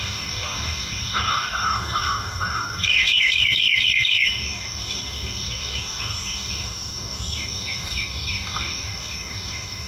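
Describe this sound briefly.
Wildlife ambience: a steady high hum under bird calls.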